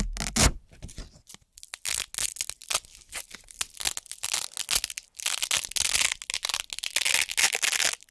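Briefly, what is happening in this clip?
Hook-and-loop fastener circles being peeled apart over and over close to the microphone: a crunchy, crackling rip with each pull, broken by a few short pauses.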